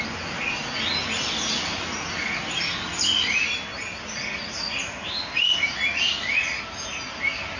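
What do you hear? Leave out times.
Many small birds chirping and twittering, with short, quick calls overlapping one another.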